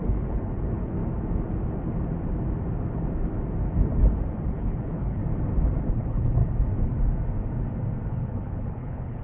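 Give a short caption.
Mazda RX-8 cabin noise while driving: a steady rumble of tyres, road and the rotary engine heard from inside the car.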